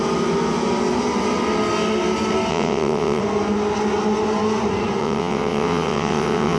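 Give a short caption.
A field of four-cylinder dirt-track race cars running around the oval together. Several engines rise and fall in pitch as the cars accelerate and pass.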